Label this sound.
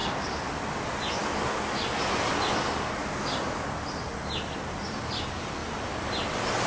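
waves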